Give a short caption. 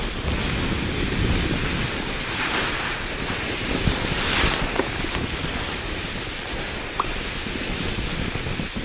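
Wind rushing over the microphone with a steady hiss of skis sliding through deep snow on a downhill run.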